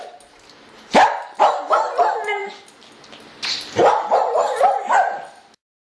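A dog barking repeatedly in two runs of short barks, with a pause of about a second between them.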